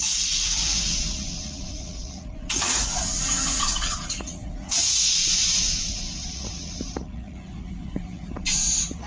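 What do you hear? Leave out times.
M7 railcar's stainless-steel toilet flushing.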